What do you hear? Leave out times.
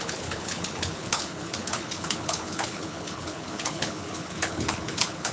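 Bath bomb fizzing in bathtub water: a steady hiss scattered with irregular crackling clicks.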